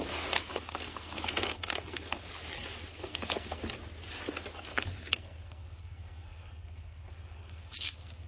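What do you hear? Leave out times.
Plastic trash bags rustling and crinkling in a dumpster as gloved hands dig through them, with scrapes and knocks of objects being shifted.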